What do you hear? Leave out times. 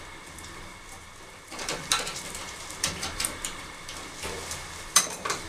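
Hands working the wiring and metal terminals of a well pump pressure switch.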